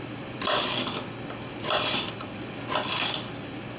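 Kitchen knife slicing a green bell pepper on a wooden surface: four sharp knocks of the blade meeting the wood, about a second apart, the last two close together.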